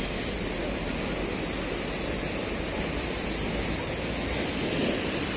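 Rough sea surf with high waves breaking and washing over shoreline rocks and concrete breakwater blocks, a steady rushing noise.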